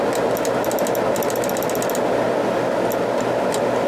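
A computer mouse button clicked rapidly over and over for about two seconds, then twice more singly, over a steady background hum.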